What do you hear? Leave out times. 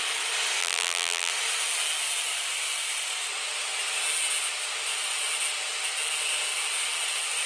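A few faint clicks.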